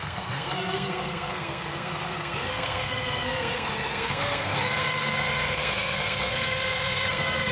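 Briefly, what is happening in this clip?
Cordless drill/driver boring a dowel hole into a wooden chair rail.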